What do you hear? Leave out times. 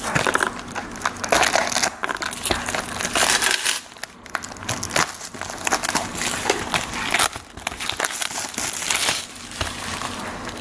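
Plastic shrink-wrap and foil booster packs of a Pokémon card booster box crinkling and tearing as the box is unwrapped and its packs are taken out, with many sharp crackles and a couple of brief pauses.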